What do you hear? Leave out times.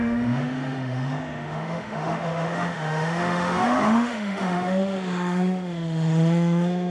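Rally car engines revving hard on a snowy stage, the pitch climbing and dropping sharply again and again with gear changes and lifts. Several passes are cut together.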